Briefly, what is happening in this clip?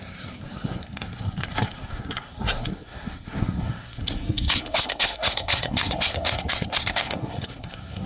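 Footfalls and rattling kit of a person running through dry grass carrying an airsoft rifle and gear, with scattered clicks and knocks.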